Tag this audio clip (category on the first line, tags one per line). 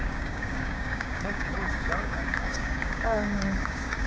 Soundscapes > Nature
alice-holt-forest
artistic-intervention
Dendrophone
field-recording
nature
phenological-recording
soundscape